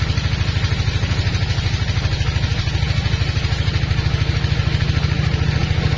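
Sawmill band saw running and sawing through a teak log: a steady machine drone with a fast, even pulse and a hiss above it.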